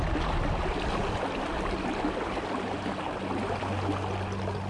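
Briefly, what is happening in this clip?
Steady rush of brook water.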